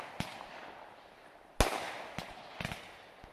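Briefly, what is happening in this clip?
Black Cat 'Road Rage' 200-gram, 25-shot fusillade cake firing.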